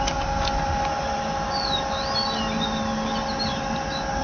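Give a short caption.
Homemade evaporative air cooler running: a steady electric hum from its fan and water pump over a rush of blown air.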